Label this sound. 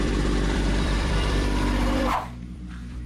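tractor engine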